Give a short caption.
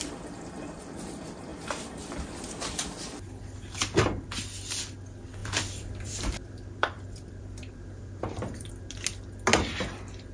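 Kitchen handling sounds.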